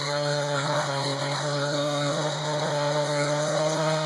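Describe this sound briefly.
Jonsered 2091 93 cc two-stroke chainsaw running in a mini mill, ripping lengthwise through a pine cant with a rip chain.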